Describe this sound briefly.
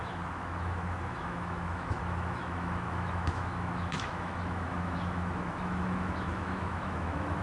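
Outdoor ambience at a football pitch.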